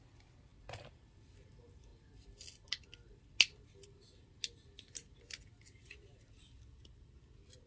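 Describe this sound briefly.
Scattered small clicks and taps of plastic dip-powder jars and lids being handled and unscrewed on a tabletop, with a few sharper clicks.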